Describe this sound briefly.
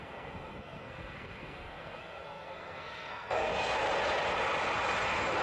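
Airbus A320 jet engines during the landing roll after touchdown.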